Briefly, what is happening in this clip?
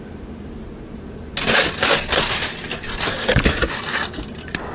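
Aluminium foil crinkling loudly as it is handled.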